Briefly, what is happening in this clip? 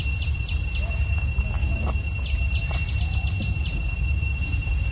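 Dusk insect chorus: a steady high-pitched ringing drone.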